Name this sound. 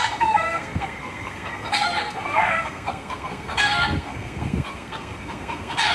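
rooster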